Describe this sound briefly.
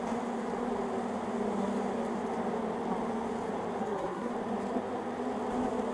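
Honey bee swarm buzzing at close range: a dense, steady hum of many wingbeats that wavers slightly in pitch, as the swarm clusters on and moves into a hive box.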